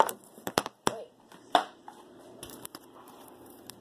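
Store-bought slime and its plastic tub handled as the slime is pulled out by hand: several sharp crackles and clicks in the first two seconds, then a few fainter clicks.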